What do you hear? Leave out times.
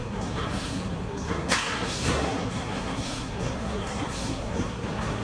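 Several antique stationary gas engines running together in a barn, a steady low mechanical drone.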